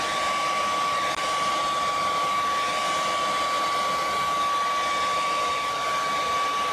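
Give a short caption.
Handheld hair dryer blowing air onto wet acrylic paint on a canvas. It makes a steady hiss of rushing air over a constant high whine from its motor.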